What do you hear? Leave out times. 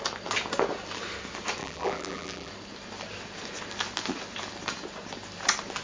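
Two-week-old miniature labradoodle puppies suckling at their mother: a busy run of quick wet smacking and clicking.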